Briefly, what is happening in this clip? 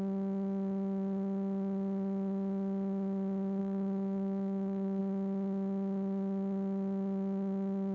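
A steady electrical hum with a row of higher overtones, unchanging throughout: line hum on the audio of a video feed with no signal.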